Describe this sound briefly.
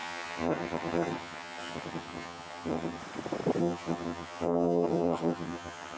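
Wind buffeting the camera's microphone in irregular gusts over a steady background hiss.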